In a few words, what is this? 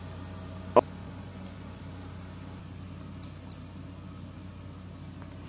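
room tone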